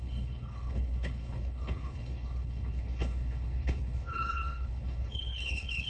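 A train rolling past with a steady low rumble and a few sharp clicks of wheels over rail joints. A high wheel squeal starts near the end.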